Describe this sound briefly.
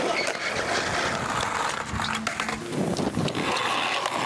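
Skateboard wheels rolling on concrete, a continuous rough rumble, with a few sharp knocks from the board.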